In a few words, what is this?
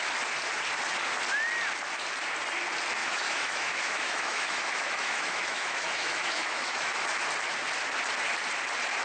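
audience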